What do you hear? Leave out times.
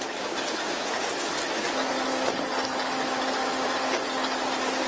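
Steady hiss of water spray from the fishing boat's sprinkler jets hitting the sea, with frequent sharp knocks and slaps as skipjack tuna are swung aboard on poles.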